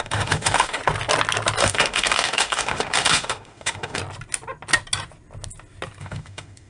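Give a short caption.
Clear plastic packaging crinkling and clicking as an action figure and its cape are worked out of a plastic tray and bag.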